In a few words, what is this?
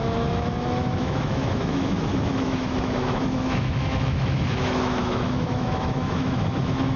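motorcycle engine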